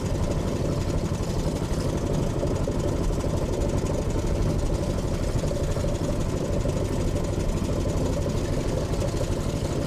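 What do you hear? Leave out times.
A small wooden fishing boat's engine running steadily at an even pitch.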